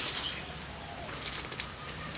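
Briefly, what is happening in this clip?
Instant noodles being slurped and chewed: short, wet sucking and smacking mouth sounds at irregular moments.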